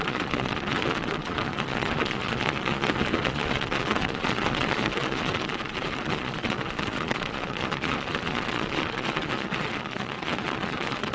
Soundscapes > Nature
Sound of rain and hail from inside a parked minivan. Zoom H4N Silver Jack, Colorado